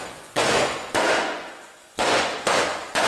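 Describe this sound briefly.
Six hard hammer blows on the back of a steel inner apron panel, each ringing off after it, knocking loose the drilled-out spot welds so the panel separates.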